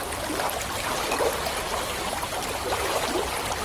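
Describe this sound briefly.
Water running steadily: a continuous trickling flow with many small splashes, unchanging throughout.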